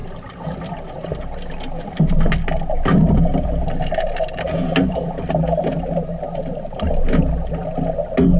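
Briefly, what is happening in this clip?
Muffled underwater sound of a scuba diver fitting metal cross-brace tubes to a staging leg.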